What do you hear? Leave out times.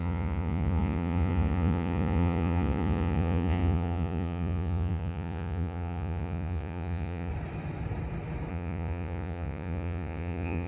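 Diesel engine of a roll-off garbage truck running steadily, revving up and back down early on, with a few short air hisses.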